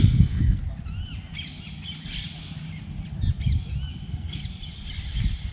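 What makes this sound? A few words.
birds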